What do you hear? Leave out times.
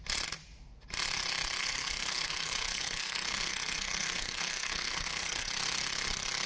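Air-powered wrench running continuously, driving home a mounting-bracket bolt on a truck starter motor through a long socket extension.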